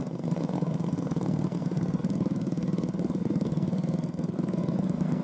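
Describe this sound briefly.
Light truck's diesel engine running steadily under a heavy load of oil palm fruit bunches as it drives along a dirt track.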